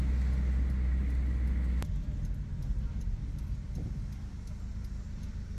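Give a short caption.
Low, steady rumble of a car's engine and road noise, heard from inside the cabin.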